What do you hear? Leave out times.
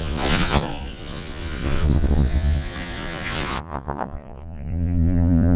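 Water from a hose pouring and splashing into a bucket, a dense rushing noise.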